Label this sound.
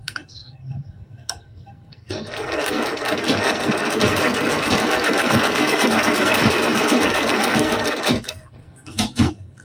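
sewing machine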